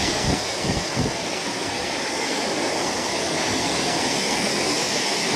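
Steady rush of the open sea heard from a moving ship, a constant hiss of water, with wind gusting on the microphone in about the first second and a half.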